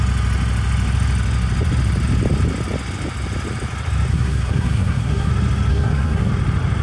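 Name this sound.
motorcycle engine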